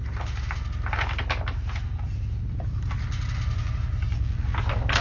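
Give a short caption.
Paper pages of a large book being handled and turned: soft rustles and a few crisp page flips.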